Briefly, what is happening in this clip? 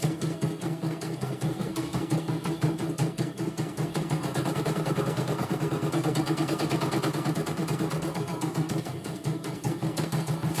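CNY E900 computerized embroidery machine stitching a design, its needle running in a rapid, even rhythm as the hoop is driven around. It is running again after having been dead.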